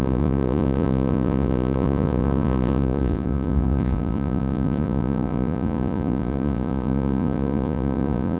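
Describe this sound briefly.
Ride inside an ÖBB Cityjet double-deck electric train under way: a steady rumble of wheels on track.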